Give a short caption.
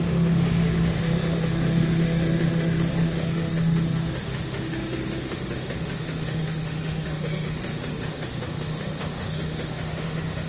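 A two-wheel hand tractor's single-cylinder diesel engine running steadily.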